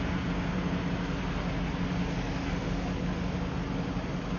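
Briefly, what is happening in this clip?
Two EMD GP38-2 diesel locomotives, 16-cylinder 645 two-stroke engines, running steadily at low power with an even low drone as they move slowly down the track.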